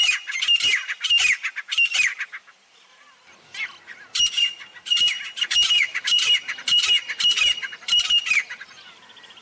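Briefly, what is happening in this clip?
Grey francolin calling.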